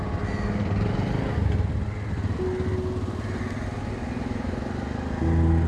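Motor vehicle engines running in street traffic, a steady rattling engine putter throughout, growing louder for a moment near the end.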